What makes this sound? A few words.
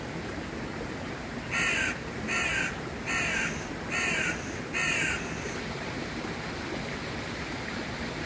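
crow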